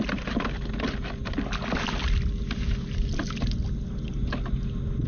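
Shallow seawater splashing and sloshing as a wader moves through it and scoops with a hand net, with irregular splashes and drips over a low steady rumble.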